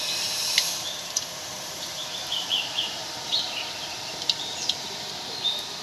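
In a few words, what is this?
bird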